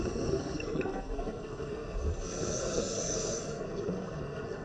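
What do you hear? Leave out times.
Muffled underwater noise heard through a GoPro's waterproof housing, dense and steady.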